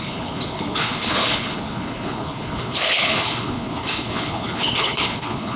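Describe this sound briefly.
Gym free weights clanking: metal barbells and weight plates knocking and clinking in a scatter of sharp hits.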